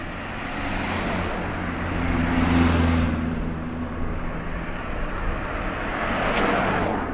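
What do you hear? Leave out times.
Motor vehicles passing on a road.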